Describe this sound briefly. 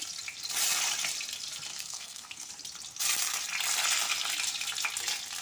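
Hot oil sizzling as peeled boiled eggs fry in a kadhai, a steady high hiss that drops and swells abruptly a couple of times.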